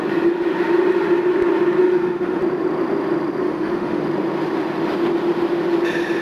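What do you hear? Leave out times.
A tugboat under way: a steady engine drone with churning stern wash.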